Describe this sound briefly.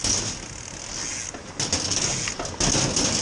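Mountain bike rolling across a narrow footbridge deck.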